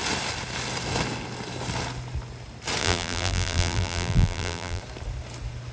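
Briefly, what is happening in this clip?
Compost and soil being heaped and pressed over a butternut squash vine to bury it: crunching, crumbling scrapes in two stretches.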